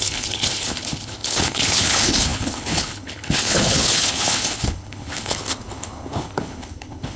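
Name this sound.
shrink wrap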